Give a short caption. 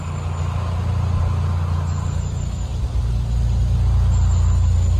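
Motor vehicle engine running.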